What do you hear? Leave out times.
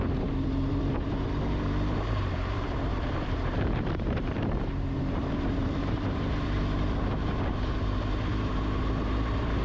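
BMW R1200GS boxer-twin engine running at road speed under heavy wind buffeting on the microphone.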